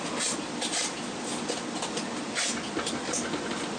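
About six faint, short scratchy strokes, spread out, of an abrasive tool scuffing glossy file-folder paper strips to take the gloss off so glue will hold.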